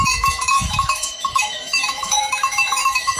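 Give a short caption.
Alpine livestock bells on grazing goats and cows ringing and clanking steadily and irregularly, mixed with uneven low rumbles.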